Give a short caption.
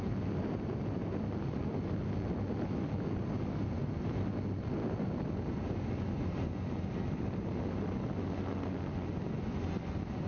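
Twister Quattro quadcopter's electric motors and propellers running steadily in flight, a low hum under wind rushing over the on-board camera's microphone.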